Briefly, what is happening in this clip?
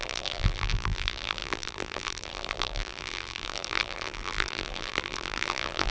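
Mountain bike rolling over a loose gravel road, its tyres crunching in a dense, even crackle.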